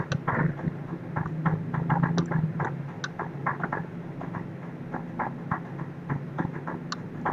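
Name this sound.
computer mouse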